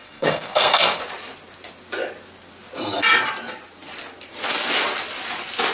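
Plastic-bagged electric-bike kit parts being handled and lifted out of a cardboard box: a series of short rustles of plastic wrapping and light clinks of hard parts knocking together, the sharpest a little past the middle, with a longer rustle of plastic near the end.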